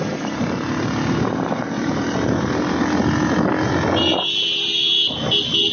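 A vehicle driving on a road, its engine and road noise running steadily. About four seconds in, a vehicle horn sounds one long blast, then a quick string of short toots.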